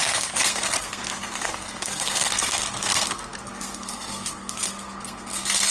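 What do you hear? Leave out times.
Plastic seasoning sachets of instant ramyeon crinkling and tearing as they are opened and emptied into the pot, with dense clicks and rustles.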